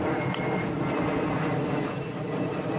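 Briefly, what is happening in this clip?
Steady engine drone with many even overtones, with a few faint clicks over it.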